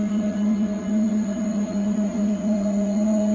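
LowRider 3 CNC plasma table's Z-axis stepper motors whining at one steady pitch as they raise the torch carriage toward its home switch during homing.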